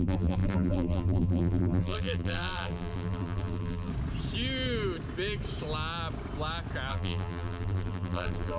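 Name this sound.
wind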